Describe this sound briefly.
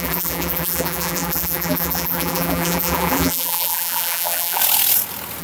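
Chaff cutter running and chopping corn stalks: a steady machine hum under rapid clicking and rattling as the stalks are cut.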